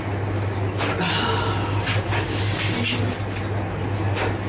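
A man's heavy breathing with short snorts and sniffs, the strongest about half a second in, over a steady low hum.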